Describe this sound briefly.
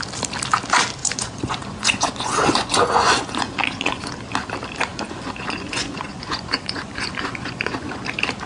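Close-miked eating of raw soy-marinated shrimp: shells cracking and being pulled off by hand, bites and chewing, in quick irregular clicks and crunches.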